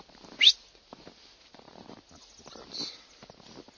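Footsteps crunching in snow, with one loud, short, sharply rising high-pitched squeak or whistle about half a second in and a smaller high burst near the three-second mark.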